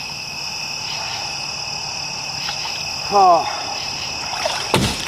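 Steady night chorus of frogs and insects, a continuous high-pitched drone. A short groaning voice comes about three seconds in, and a single sharp knock near the end.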